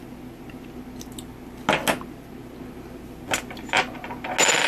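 Small metal axle-joint parts clinking as they are handled and fitted together: two sharp clicks about two seconds in, two softer knocks a little later, then a brief metallic rattle near the end.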